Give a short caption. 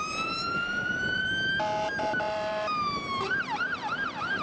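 Scania P280 fire engine's siren, over the rumble of its diesel engine.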